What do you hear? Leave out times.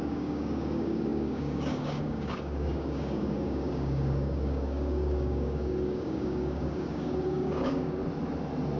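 Bobcat skid-steer loader's diesel engine running steadily, heard from inside the cab.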